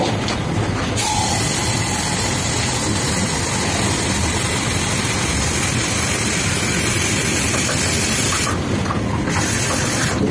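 Kitchen tap running steadily for about seven seconds, filling a container with water, then shut off; a short second run follows about a second later.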